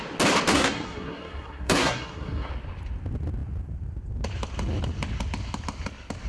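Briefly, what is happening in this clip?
A 157-shot consumer fireworks cake firing.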